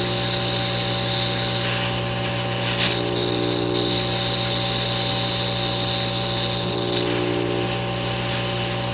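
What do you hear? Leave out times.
Hot air rework station blowing through a small nozzle onto a surface-mount chip to melt its solder: a steady hiss of air over a constant electrical hum.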